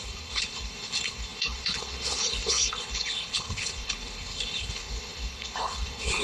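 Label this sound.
spoon and plate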